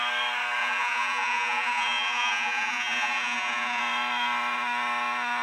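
CPG 4050D fire alarm horn sounding continuously in alarm: one steady, loud, raspy buzzing tone that never breaks.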